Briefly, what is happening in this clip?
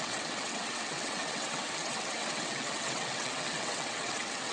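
Shallow mountain stream rushing and splashing over rocks, a steady watery hiss.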